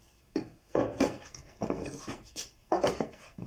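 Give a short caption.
Claw hammer striking the back of a hatchet wedged between a wooden pallet's board and its runner.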